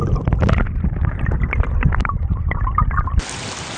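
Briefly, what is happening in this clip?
Muffled water sloshing and gurgling with clicks, as a morel mushroom is rinsed by hand in creek water.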